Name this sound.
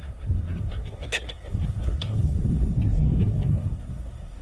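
farm animal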